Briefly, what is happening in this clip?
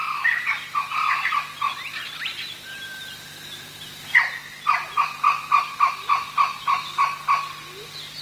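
Wild animal calls: a run of chirping calls.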